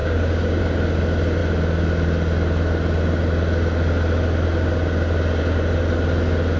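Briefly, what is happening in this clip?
Light single-engine propeller aircraft's piston engine and propeller droning steadily in flight, heard from inside the cockpit.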